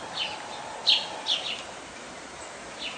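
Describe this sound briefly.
Small birds chirping throughout in short, high notes that come in irregular clusters. Now and then there is a softer, lower clucking from hens.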